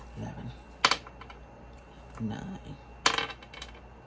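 A 12-sided die rolled twice across a glass desktop, each roll a short rattle of quick clicks as it bounces and settles, the two about two seconds apart.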